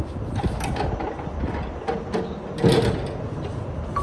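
Heavy wooden door creaking and clunking as it is pushed, with scattered clicks and a louder clatter about three seconds in.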